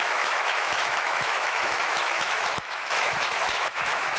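Large audience applauding steadily, with the clapping dipping briefly a little after two and a half seconds in.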